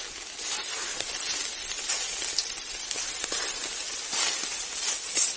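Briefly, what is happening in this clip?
Two knife chops on a wooden cutting board.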